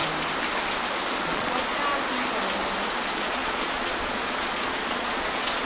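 Steady rain falling on a muddy dirt yard and into puddles, an even hiss.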